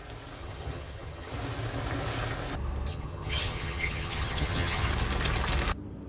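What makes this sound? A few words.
cooking food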